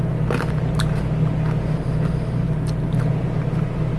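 Hard candy cane being bitten and crunched between the teeth: a few sharp cracks, most in the first second and one more near the three-second mark, over a steady low hum.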